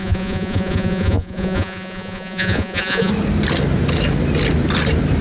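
Floodwater rushing down through a street storm-drain grate. A sharp click comes about a second in, then a small hand rake scrapes and splashes across the grate, about six quick strokes, roughly two a second.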